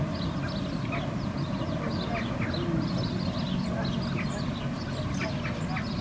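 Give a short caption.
Many birds calling at once: a dense, continuous stream of short high chirps over lower calls, with duck-like quacking among them.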